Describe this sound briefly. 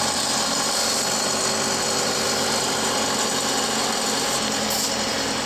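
Engine of construction machinery idling steadily: a constant, even drone with no hammer blows.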